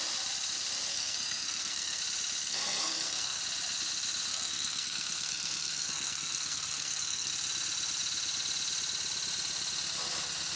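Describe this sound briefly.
Electric chaff cutter running.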